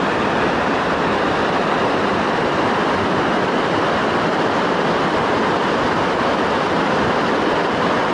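River water rushing steadily, an even hiss with no breaks.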